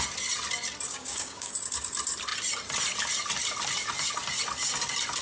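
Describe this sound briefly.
Wire whisk rapidly scraping and clicking against a stainless steel pot, whisking cold water into a flour-and-oil roux.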